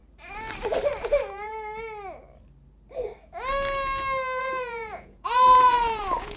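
A high-pitched, child-like crying voice: several drawn-out wailing cries, each falling in pitch as it ends, the last the loudest.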